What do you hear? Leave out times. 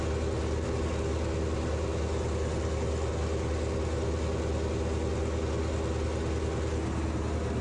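An Ursus tractor's diesel engine running steadily as the tractor drives, heard from inside the cab.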